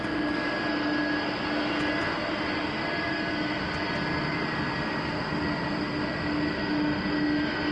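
The four jet engines of a Boeing 747-400F freighter running steadily at low power, a high whine over a wide rushing noise, with a low hum that wavers in and out.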